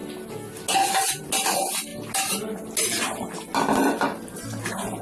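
Metal spatula clanking and scraping against a metal kadhai as fried jackfruit pieces are stirred into a thick masala gravy. It comes as a series of sharp knocks, roughly one every second, with softer scraping between them.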